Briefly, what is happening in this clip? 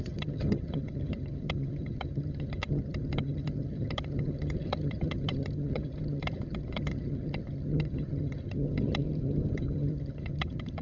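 Norco Storm hardtail mountain bike on 26x2.5 Continental Mountain King tyres riding down a dirt singletrack. The tyres rumble steadily over the ground, with constant clicking and clattering from the bike over the rough surface.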